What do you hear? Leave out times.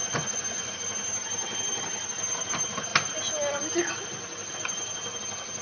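Bosch front-loading washing machine running a wash with a carpet in its drum full of foamy water.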